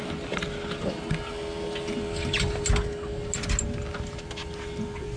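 Knocks, clicks and scuffs of a large flathead and a plastic measuring mat being handled on a boat's carpeted deck, with one louder thump about two and a half seconds in, over a steady hum.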